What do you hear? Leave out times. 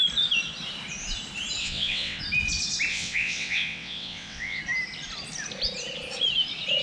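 Several songbirds singing at once, many quick warbling notes.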